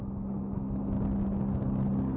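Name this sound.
vehicle engine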